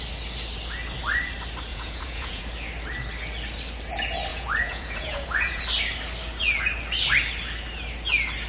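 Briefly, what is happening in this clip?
A chorus of many forest birds calling at once, mostly quick chirps sweeping downward.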